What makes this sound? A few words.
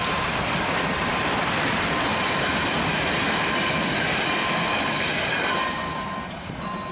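level crossing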